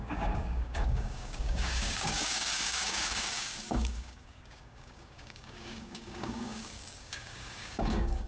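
Wheelbarrow rumbling and knocking as it is rolled up onto a wooden utility trailer, then a load of dry leaves and compost sliding out onto the trailer bed in a long rustling hiss, with a sharp knock just after. Quieter scraping follows, and a loud thump comes near the end.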